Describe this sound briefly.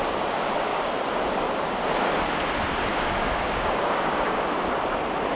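Small surf breaking on a shallow, flat sandy beach: a steady, even wash of waves.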